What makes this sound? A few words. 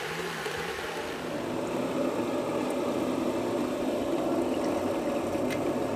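stream water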